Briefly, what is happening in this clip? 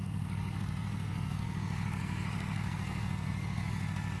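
Aprilia Tuono V4 motorcycle's V4 engine idling steadily.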